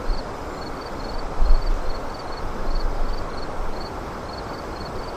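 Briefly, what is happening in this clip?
Outdoor ambience.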